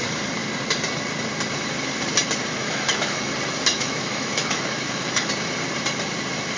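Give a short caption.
Railroad speeder's small engine running steadily as it rolls along the track.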